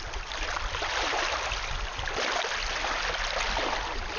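Small waves lapping and splashing on a lake shore, an irregular watery wash.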